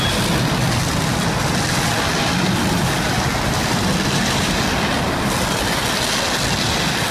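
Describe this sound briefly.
Steady low rumble of running vehicle engines, with wind noise on the microphone.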